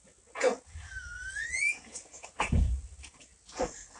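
A pet dog whining, with one drawn-out whimper about a second in that dips and then rises in pitch, among short snuffling noises and a dull thump just before three seconds.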